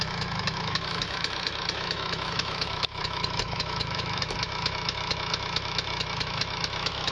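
2008 Tomos Sprint moped's small two-stroke single-cylinder engine idling steadily, with a rapid, even ticking.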